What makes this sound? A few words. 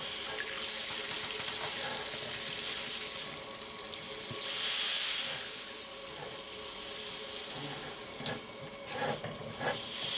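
pouring grain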